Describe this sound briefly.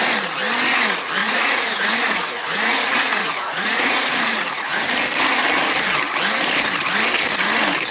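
Corded electric stick blender running in a bowl of dry bath bomb mixture.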